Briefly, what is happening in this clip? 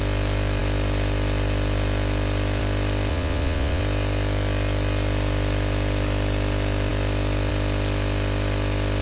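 Steady electrical mains hum with many evenly spaced overtones under a layer of hiss, unchanging throughout.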